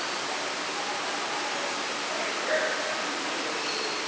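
Steady rushing of falling water, an indoor waterfall in a rainforest hall, with faint voices in the background.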